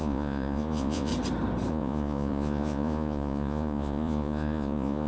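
Flat paintbrush stroking acrylic paint onto a utility tool bag: faint brushing strokes over a steady low background hum.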